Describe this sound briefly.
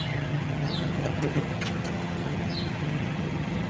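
A steady low mechanical hum.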